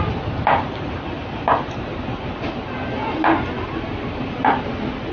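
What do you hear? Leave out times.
Kitchen knife slicing down through a block of tofu and knocking on a plastic cutting board.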